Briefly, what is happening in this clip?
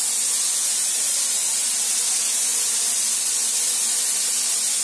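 A steady, loud hiss under a stopped train, even and unbroken, with a faint low hum beneath it.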